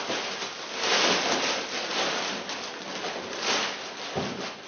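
Clear plastic packaging bag crinkling and rustling in irregular surges as a nylon tactical vest is worked out of it by hand.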